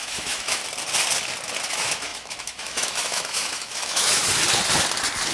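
Aluminium foil being folded and crimped by hand, crinkling and rustling, louder about four seconds in.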